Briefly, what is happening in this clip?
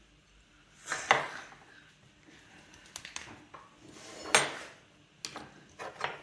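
Metal hand tools clinking and clattering as they are picked up and set down.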